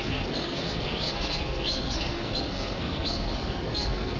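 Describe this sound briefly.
Small birds chirping at daybreak.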